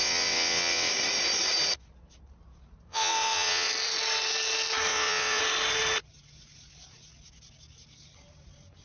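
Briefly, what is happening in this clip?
Cordless power tools sanding wood in short takes.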